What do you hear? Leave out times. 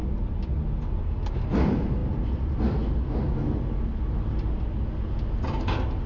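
Lorry's diesel engine running at low speed, heard from inside the cab as it rolls onto a ferry.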